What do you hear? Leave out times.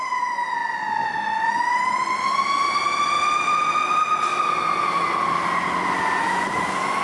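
A fire engine's Federal Q mechanical siren winds up and wails.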